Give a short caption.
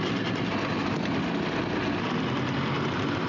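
Twin Yamaha 25 hp two-stroke outboard motors running together with a steady, dense engine clatter, now firing after a replacement CDI box cured their lack of spark.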